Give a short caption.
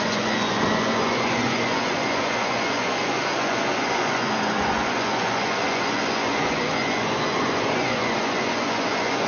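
Vacuum cleaner running steadily in use, a constant motor hum over a dense airflow rush.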